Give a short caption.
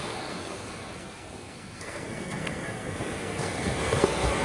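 Small surf breaking and washing up a shelly beach.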